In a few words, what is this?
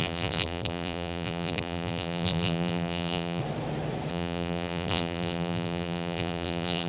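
carburetor parts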